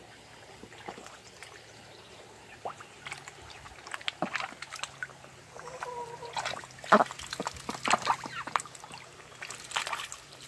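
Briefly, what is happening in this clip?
Ducks dabbling with their bills in a shallow stream.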